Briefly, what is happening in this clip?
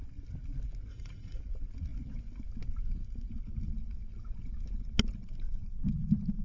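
Muffled underwater sound picked up by a camera below the surface.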